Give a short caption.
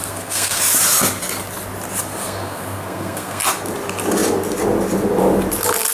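Plastic packaging and tissue paper crinkling and rustling in the hands as a watch box is unpacked. It comes in several bursts.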